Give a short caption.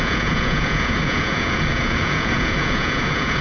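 Steady in-flight drone of a light propeller plane's engine mixed with wind rushing over a wing-mounted camera, unchanging throughout.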